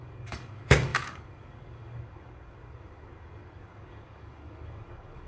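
Sharp clicks about a second in, one loud and one close after it, as fingers work the perforated sheet-metal cover of a 24 V switch-mode power supply module. A faint low steady hum follows.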